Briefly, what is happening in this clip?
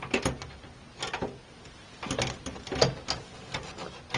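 A graphics card being handled and slid into a PCIe slot inside a PC case.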